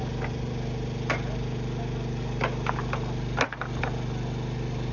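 An engine running steadily under sharp clacks of loose stones knocking together as rocks are picked up by hand from a pile. A louder knock comes a little past halfway.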